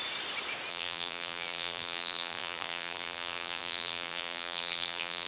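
Outdoor riverside ambience: many small birds chirping and twittering constantly in high, quick notes over a faint steady hiss.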